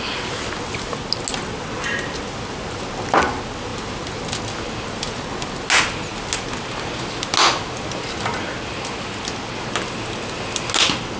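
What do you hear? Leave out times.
Wood fire crackling in an open fireplace.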